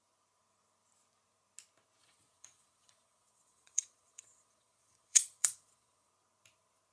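Small plastic Lego pieces clicking and snapping together as they are pressed into place: a few light clicks, a sharp one about halfway, then the loudest two in quick succession a little later.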